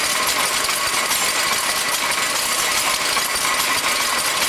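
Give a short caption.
Power loom with a Cowburn and Peck drop box motion running: a steady, dense metallic clatter from its levers and shuttle boxes.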